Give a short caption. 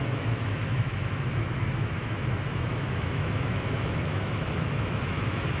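Jet airliner engines running, a loud steady noise spread over low and high pitches.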